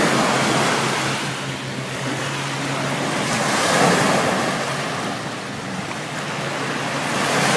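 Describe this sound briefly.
Small waves washing onto a sandy shore.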